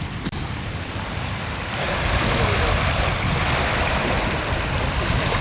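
Small waves breaking and washing over the sand in the shallows, with wind rumbling on the microphone; the surf grows louder about one and a half seconds in.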